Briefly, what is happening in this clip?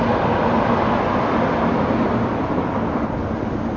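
Road traffic passing.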